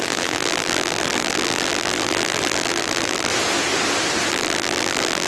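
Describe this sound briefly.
Heavy rain pouring down steadily on a garden path and plants: a dense, even hiss with no letup.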